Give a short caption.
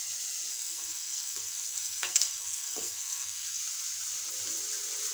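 Onions and spices frying in coconut oil in a nonstick pan, a steady sizzle.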